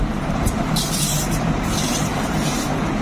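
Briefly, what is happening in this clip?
Steady background traffic noise: a rumble with a low engine hum and a few short hisses.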